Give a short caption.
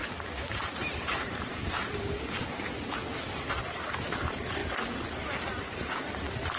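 Outdoor park ambience: passersby talking and footsteps on a gravel path, with scattered light clicks.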